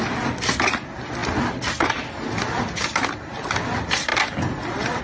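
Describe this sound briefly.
Semi-automatic carton box gluing machine running while corrugated cardboard blanks are fed through by hand, with irregular knocks, thuds and slaps of board.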